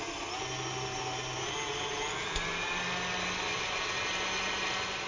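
Electric stand mixer motor running steadily, its flat beater creaming butter with white and brown sugar in a steel bowl. A single sharp click about two and a half seconds in, and the mixer stops near the end.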